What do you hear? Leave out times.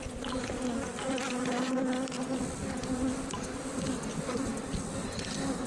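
Swarm of honey bees buzzing around an open hive, a steady droning hum.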